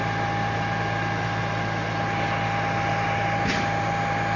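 Boom truck's diesel engine running steadily, with a steady high whine over the low hum, and a single sharp knock just before three and a half seconds in.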